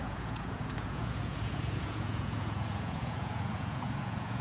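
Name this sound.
background noise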